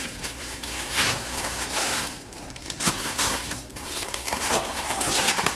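Thin plastic carry bag crinkling and rustling in irregular bursts as a cabbage is handled and wrapped in it.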